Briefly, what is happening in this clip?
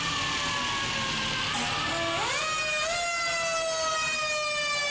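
Fire truck siren.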